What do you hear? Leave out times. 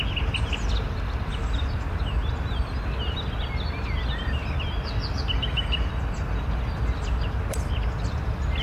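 Small birds chirping and calling on and off over a steady low rumble.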